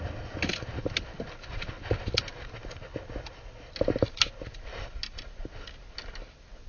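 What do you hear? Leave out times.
Scattered light knocks, clicks and scrapes of gear being handled on a small boat's deck, with a white cooler being opened beside it.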